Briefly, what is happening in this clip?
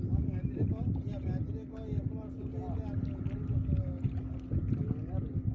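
Wind rumbling on the microphone over sea water washing against the rocks of a breakwater, with a steady low hum underneath and faint talk in the background.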